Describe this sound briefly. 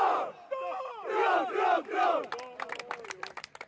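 A team of footballers chanting and shouting together in a victory huddle: many men's voices in loud unison.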